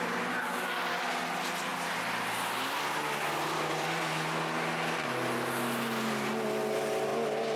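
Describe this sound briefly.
Several cars on a race track driving past one after another, their engines revving hard through a corner. The engine notes overlap and rise and fall in pitch.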